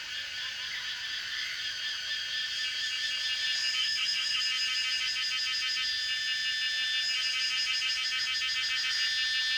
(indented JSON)
{
  "title": "中路坑, 桃米里, Puli Township - Cicada and Bird sounds",
  "date": "2016-06-06 17:50:00",
  "description": "Cicada sounds, Bird sounds, Frogs chirping\nZoom H2n Spatial audio",
  "latitude": "23.95",
  "longitude": "120.92",
  "altitude": "539",
  "timezone": "Asia/Taipei"
}